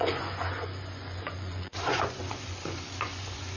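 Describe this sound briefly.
Wooden spatula stirring and scraping sizzling curry in an aluminium pressure cooker, with repeated knocks and clinks against the metal pot.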